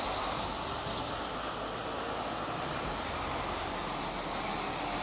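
Large diesel buses running as they pass close and pull through, a steady mix of engine hum and traffic noise.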